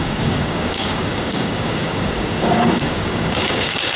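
Kami origami paper being handled and creased by hand: a few short crinkles and taps, then a louder rustle and a paper crackle near the end.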